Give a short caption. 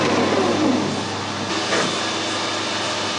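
Metal lathe turning a steel bar.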